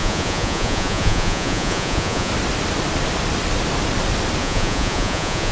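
Steady hiss of microphone background noise, with a faint click about one and a half seconds in.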